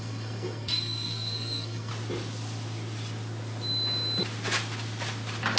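Induction hob's touch controls beeping: a steady high beep about a second long, then a shorter one a few seconds later, over a steady low hum. Brief swishes of a cloth wiping the glass top follow, the loudest near the end.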